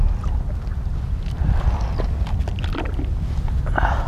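Steady low rumble of wind buffeting the microphone, with scattered small knocks and rustles as fishing gear and a fish finder case are handled.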